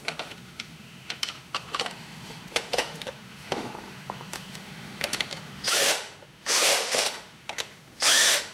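Light plastic clicks and knocks as the gearbox housing parts are fitted together. Then a cordless drill with a long bit drives screws into the plastic housing in about three short whirring bursts, roughly a second apart.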